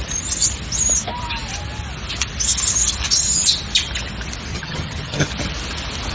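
Outdoor ambience with a steady low hum and birds chirping high and briefly, mostly in the first half, plus a few faint squeaks and clicks.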